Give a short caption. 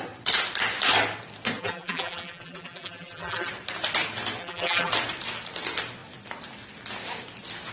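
Plastic air-cushion packaging crinkling and rustling in irregular bursts as a laptop battery is handled and unwrapped.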